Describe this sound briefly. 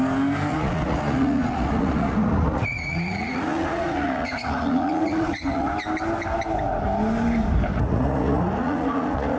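Modified cars pulling away hard one after another, engines revving up and falling back again and again, with tyre squeal as they slide out sideways.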